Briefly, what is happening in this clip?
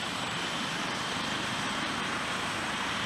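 Eurocopter EC135 helicopter running on the ground, its twin turbines whining steadily over the rush of the turning main rotor and fenestron.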